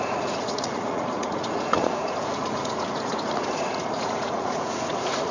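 A fishing boat's engine running steadily, with scattered small clicks and one sharp knock about two seconds in.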